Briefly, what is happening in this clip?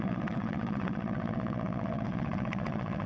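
A hand tractor's single-cylinder diesel engine running steadily as it ploughs a flooded rice paddy.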